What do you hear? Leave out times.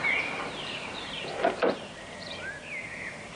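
Birds singing while a car drives up.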